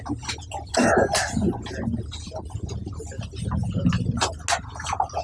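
Whiteboard duster wiping marker writing off a whiteboard, giving scattered short rubbing strokes and clicks, with one loud cough about a second in.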